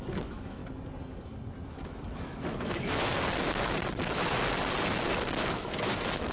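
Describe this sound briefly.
A car driving on a snowy road.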